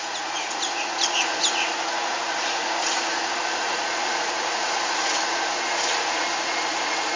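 Steady drone of diesel railcars running at a station: the DERM rail motor and an arriving V/Locity diesel railcar. A few short bird chirps come about one to two seconds in.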